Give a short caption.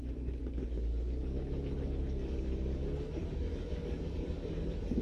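Jeep Wrangler's engine working under load as it crawls up a rock ledge.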